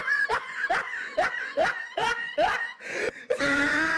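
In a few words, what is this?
laughter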